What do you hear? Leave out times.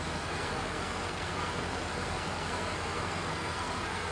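Small farm tractor's diesel engine running steadily as the tractor drives across a field, its note shifting a few times.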